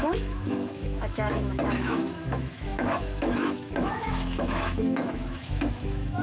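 A steel spoon stirring and scraping a garlic and red chilli tadka in hot oil in a frying pan, with repeated scrapes against the pan over a steady sizzle of the oil.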